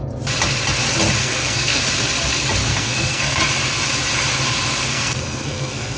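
Food frying in a hot pan: a sizzle starts suddenly about half a second in, with a sharp click or two, and drops to a quieter sizzle near the end.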